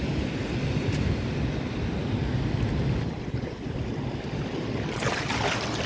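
Ocean surf breaking and washing up the beach, with wind buffeting the microphone in a low rumble. A louder hissing wash of water comes in near the end.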